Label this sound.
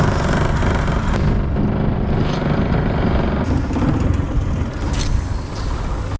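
outboard motor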